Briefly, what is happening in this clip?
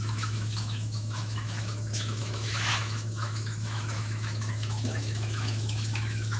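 Water sheeting down the glass panel of a water-wall fountain and splashing and trickling into a pebble-filled basin, with a steady low hum underneath.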